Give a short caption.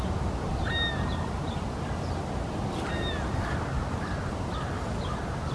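Canada geese honking.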